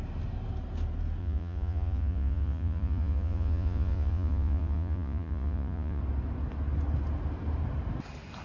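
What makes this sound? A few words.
car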